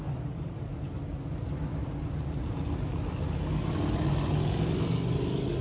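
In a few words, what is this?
race car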